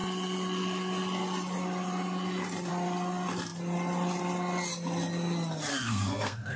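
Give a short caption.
Electric juicer motor running at high speed, its pitch dipping and recovering again and again as carrots are pressed down the feed chute into the cutter.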